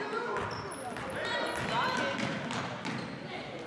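Basketball being dribbled and bounced on a hardwood gym floor in short repeated knocks, under the voices of spectators and players in the gym.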